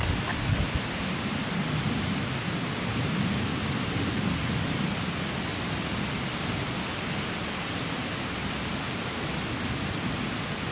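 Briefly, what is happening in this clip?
Steady, even hiss of outdoor background noise.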